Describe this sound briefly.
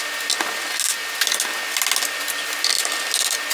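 Small screwdriver turning out screws from a laptop's plastic bottom case.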